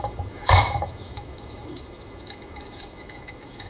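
One sharp click less than a second in, then a few faint small clicks near the end: small parts of an Edelbrock 1406 carburetor being handled during reassembly.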